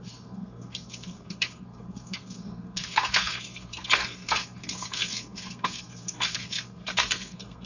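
Aluminium foil crinkling and crackling in irregular bursts as chicken pieces are handled and turned on it, sparse at first and busier from about two and a half seconds in.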